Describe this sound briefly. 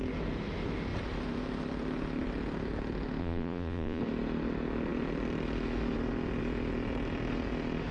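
Motorcycle engine running while riding, with wind rushing over the microphone.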